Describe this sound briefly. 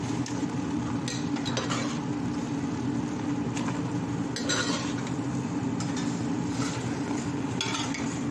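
Metal spatula stirring black-eyed beans in a steel pot of frying vegetables, with frequent irregular scrapes and knocks against the pot over a steady sizzle. A constant low hum runs underneath.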